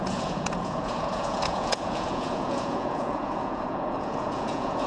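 Steady noisy din inside a warehouse airsoft arena, with a few sharp clicks or knocks about one second and one and a half seconds in.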